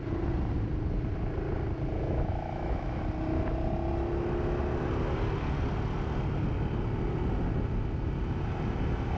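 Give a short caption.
KTM 1290 Super Duke R's V-twin engine running while riding, under heavy wind noise on the microphone.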